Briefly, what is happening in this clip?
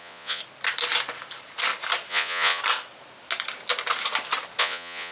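Airsoft lever-action rifle: quick metallic clicks of the action being worked and loaded.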